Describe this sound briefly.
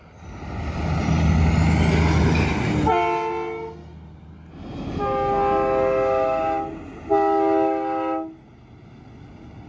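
Semi-trucks fitted with train horns blowing as they pass.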